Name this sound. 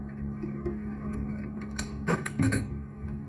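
glassware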